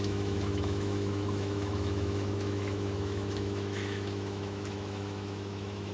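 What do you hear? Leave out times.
Reef aquarium sump equipment running: a steady electric pump hum under continuous trickling and splashing water.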